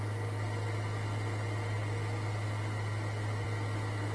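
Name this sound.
lathe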